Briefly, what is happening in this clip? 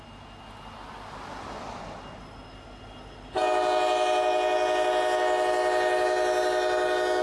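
Norfolk Southern SD60E diesel locomotive approaching and passing, sounding its air horn in the grade-crossing pattern: two long blasts, a short one and a final long one, the last quieter than the first two.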